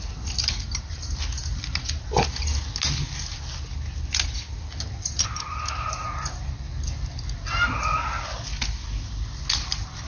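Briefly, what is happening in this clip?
Scattered sharp snips of bonsai pruning shears, about eight in all.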